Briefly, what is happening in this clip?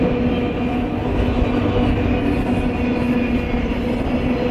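Freight train autorack cars rolling past close by.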